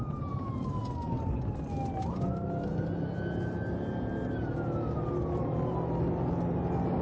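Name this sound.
police siren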